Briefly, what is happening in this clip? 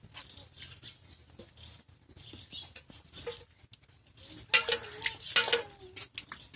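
Hand milking a cow: short streams of milk squirting from the teats into a steel pail, giving a run of quick, irregular spurts.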